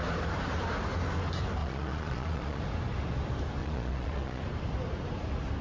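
Diesel railcar's engine running with a steady low drone under a broad hiss, with a brief high hiss about a second in.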